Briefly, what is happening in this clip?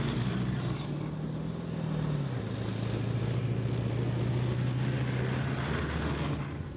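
A British Warrior tracked infantry fighting vehicle driving along a dirt track.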